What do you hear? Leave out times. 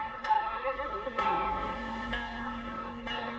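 A church's great bell swinging in its tower and ringing the noon bell.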